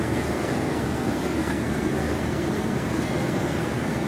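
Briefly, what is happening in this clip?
Harbour tug's diesel engine running with a steady deep rumble as the tug works with its bow pressed against a container ship's hull.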